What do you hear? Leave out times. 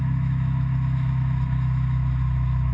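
A motor vehicle's engine running steadily at road speed.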